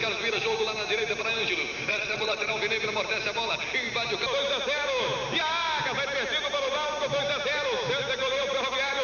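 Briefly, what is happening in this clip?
A man's rapid football play-by-play commentary, running without pause.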